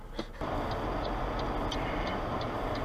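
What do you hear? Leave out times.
Steady car-cabin noise from the engine and tyres.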